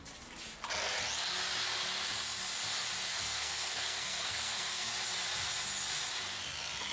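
Angle grinder grinding down the steel outer race of an old ball bearing clamped in a vise: a loud, steady, hissing grind that starts abruptly about half a second in and winds down near the end, with handling clunks before it.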